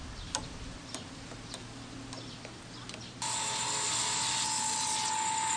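Light, evenly spaced taps of a hand tool, a little under two a second. About three seconds in they give way abruptly to an electric power tool running with a steady whine over a hiss.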